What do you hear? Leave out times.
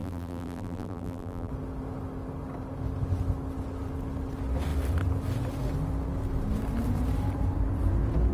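Rimac Nevera electric hypercar heard from inside the cabin as it pulls away at low speed.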